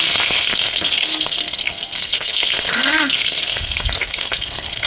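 Peeled boiled eggs sizzling as they fry in hot oil in a steel kadhai, more eggs going in. The sizzle is loudest at the start and slowly eases off.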